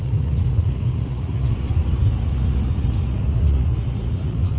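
Low, steady rumbling background noise with no speech.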